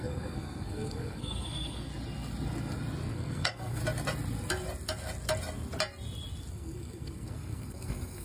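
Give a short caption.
Eggs sizzling steadily on a large flat iron griddle.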